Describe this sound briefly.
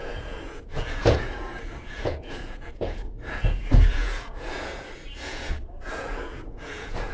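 A man gasping and breathing hard while doing Navy SEAL burpees, with a few heavy thuds as he drops or lands on the floor.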